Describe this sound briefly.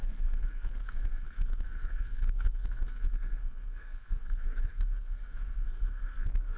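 Mountain bike descending a rough gravel and rock trail, recorded on a helmet-mounted camera: heavy wind rumble on the microphone, tyres crunching over loose stones, and frequent rattles and knocks from the bike over bumps. A steady high whine swells and fades throughout.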